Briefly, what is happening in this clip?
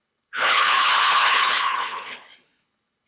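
A man's long, deliberate breath out into a close headset microphone.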